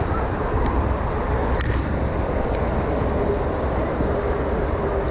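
Steady rumble of nearby road traffic, with a faint light click about one and a half seconds in.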